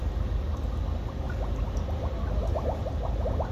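Water sloshing and gurgling in a salt-water electrolysis chlorinator tank as a hand swishes through it, with quick bubbly pops that grow busier from about a second in. The electrodes are running, splitting the salt water to make chlorine. A steady low hum runs underneath.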